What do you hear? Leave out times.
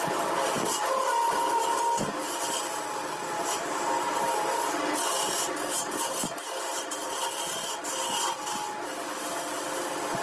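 Turning tool cutting a spinning blank of blue epoxy resin and wood on a Burt wood lathe, peeling off long ribbon shavings: a steady scraping hiss over the lathe's running, with a few sharp ticks.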